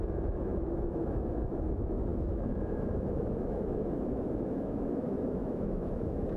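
Twin-engine widebody airliner's jet engines running at high power in reverse thrust during the landing rollout, a steady loud roar, with strong gusty wind rumbling on the microphone.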